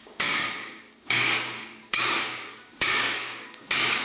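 Metal-on-metal hammer blows: the spit's steel weight is swung as a hammer to drive a four-prong spit fork into a pig carcass. There are about five blows roughly a second apart, one of them lighter, and each rings out and fades.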